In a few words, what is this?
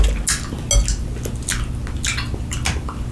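fork and bowl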